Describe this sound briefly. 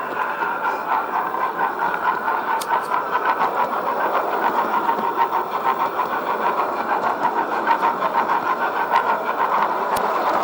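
LGB large-scale model train running along its track: a steady electric motor and gear whir with wheels rattling on the rails, heard close up from a camera riding on the train.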